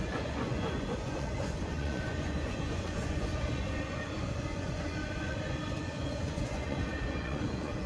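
Freight train's boxcars rolling past at close range: steady wheel-on-rail rumble and clatter.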